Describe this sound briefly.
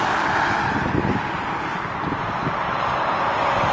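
Road traffic passing on a highway, cars swelling and fading in turn.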